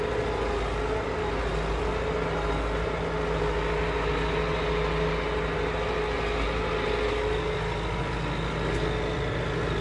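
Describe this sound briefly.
IMT 577 DV tractor's diesel engine running steadily under heavy load as it pulls a three-shank subsoiler deep through the soil, heard from inside the cab.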